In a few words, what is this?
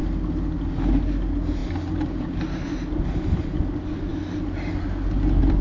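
wind noise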